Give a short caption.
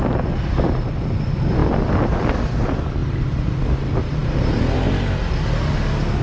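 ATV engine running steadily at a constant pace, heard from on board the quad.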